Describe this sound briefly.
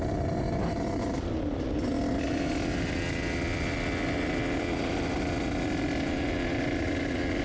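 Two-stroke Derbi Senda moped engine with a Stage6 88cc big-bore kit and Voca Cross exhaust, running hard at road speed, with wind rushing over the helmet microphone.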